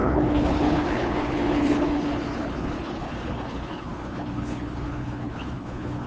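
Steady vehicle engine and road noise with a low hum, fading gradually.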